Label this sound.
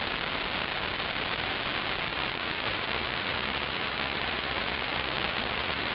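radio static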